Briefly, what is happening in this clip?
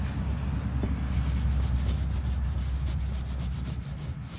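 Sanding on the sheet metal of a vintage Snap-on toolbox.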